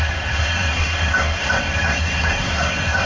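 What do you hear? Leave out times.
CNC jewelry milling machine engraving a metal ring: a steady high whine from the spindle.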